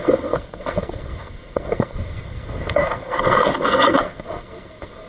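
Rustling and scraping close to the microphone, from camera handling and clothing as the camera is brought down low beside the vehicle. It is irregular, with small clicks and crunches, grows loudest about three to four seconds in, and ends that stretch with a sharp click.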